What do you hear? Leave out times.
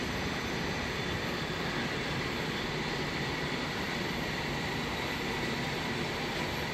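A class 753.7 'brejlovec' diesel locomotive hauling a freight train up a grade.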